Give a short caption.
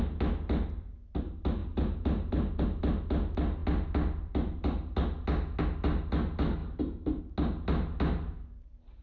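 Hammer tapping thin panel nails into a plywood back panel.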